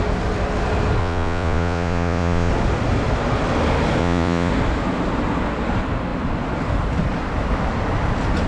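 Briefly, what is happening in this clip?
City traffic and road noise heard while cycling along a street: a steady hiss with a low rumble and passing motor vehicles.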